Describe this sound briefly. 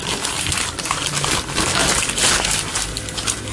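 Thin plastic courier mailer bag crinkling and rustling as it is pulled open by hand and a bubble-wrapped box is drawn out of it.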